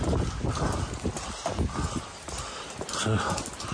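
Footsteps going down wet stone steps, a string of hard, uneven knocks, with rain falling around them.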